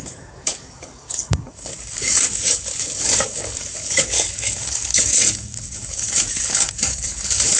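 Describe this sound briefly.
Wood fire crackling and popping in a fire pit as split logs and kindling catch from a firelighter.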